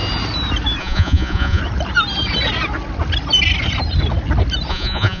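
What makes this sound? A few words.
waterbirds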